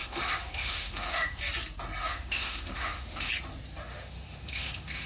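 Socket ratchet on a long extension working a bolt on the exhaust pipe's mounting to the engine, its pawl rasping in short repeated strokes, about two or three a second, as the bolt is loosened.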